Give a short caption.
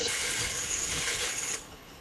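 Electric winch motor whining under load as it drives the go-kart's chain in reverse, its pitch dipping and rising with the strain.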